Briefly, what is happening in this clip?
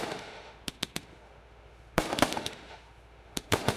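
Aerial fireworks bursting in a steady series.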